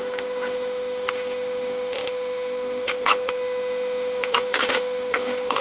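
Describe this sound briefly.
Wooden spatula tapping and scraping in a non-stick frying pan while mushrooms and celery are stirred.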